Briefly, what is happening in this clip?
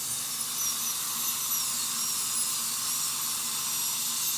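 A few sharp clicks of instruments being handled.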